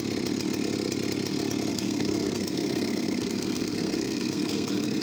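Vintage Jonsered 80 professional chainsaw's large two-stroke engine running steadily at one speed, not cutting.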